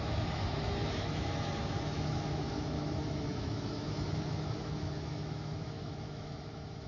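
Claas combine harvester running steadily with a low hum. The sound fades away over the last few seconds.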